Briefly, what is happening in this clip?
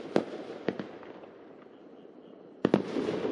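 30 mm firework battery (cake) firing a rapid, irregular string of shots and bursts.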